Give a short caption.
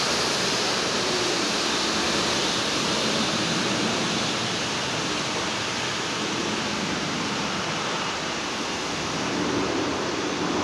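Jet engines of a Boeing 757-300 running as it taxis and rolls for departure.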